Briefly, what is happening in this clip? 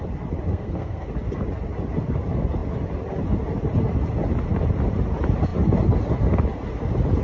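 Indian Railways passenger train running at speed, heard from one of its coaches: a steady rumble of wheels on the rails and rushing air.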